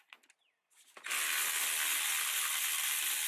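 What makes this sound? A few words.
power tool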